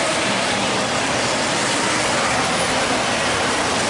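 Steady, even background din of a model railroad exhibit hall, with no single sound standing out.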